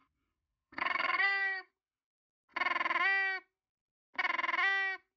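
Atlantic brant call, a handheld goose call, blown three times about a second and a half apart. Each note is a short rolling, rattling 'machine gun' call that breaks downward in pitch at its end. A faint, softer rasp comes first.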